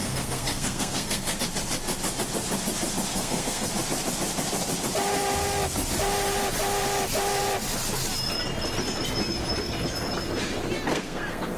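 Steam locomotive running with a rhythmic beat of about three strokes a second. About four and a half seconds in, its whistle sounds four short blasts. The brakes then go on hard and the wheels screech on the rails in a high, steady squeal, twice over.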